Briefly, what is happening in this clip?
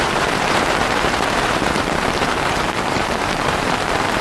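Rain falling steadily on a clear plastic umbrella canopy, a dense even hiss of many small drop hits.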